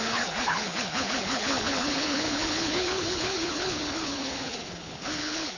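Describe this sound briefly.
Hobao Hyper SS 1/8-scale nitro buggy's small glow-fuel engine revving up and down in quick throttle blips, heard from a microphone on the car itself with a constant rush of wind and dirt.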